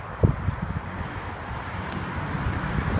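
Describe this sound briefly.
Wind buffeting the microphone over a low outdoor rumble.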